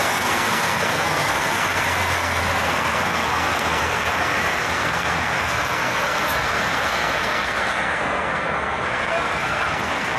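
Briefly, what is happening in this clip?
A bus passes close by on a wet road.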